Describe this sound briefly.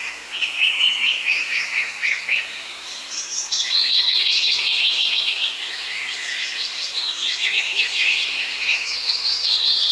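Birds chirping and chattering, many rapid high calls overlapping, rising and falling in waves.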